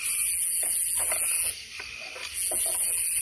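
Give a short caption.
A chorus of night insects calling in a steady rhythm.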